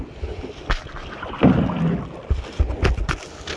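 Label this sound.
canoe paddle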